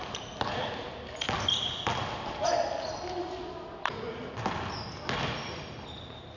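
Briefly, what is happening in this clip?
Basketball being played in a large echoing gym: the ball thuds on the floor and hits the rim and backboard at irregular moments, with players' voices calling out.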